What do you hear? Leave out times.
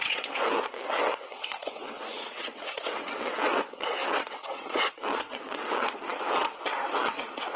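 A person chewing big mouthfuls of crunchy shaved ice, close to the microphone.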